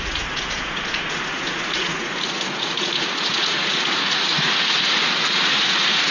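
Steady rain falling, with scattered sharper drops standing out. It grows slightly louder over the last couple of seconds.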